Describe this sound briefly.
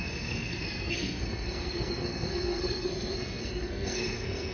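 Freight cars of a slow local freight train rolling past, steel wheels squealing and clattering on the rails.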